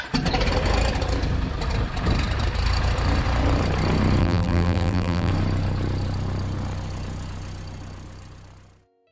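Mooney M20J's four-cylinder Lycoming IO-360 engine starting: a brief uneven crank, then it catches and runs steadily, fading slightly before cutting off suddenly near the end.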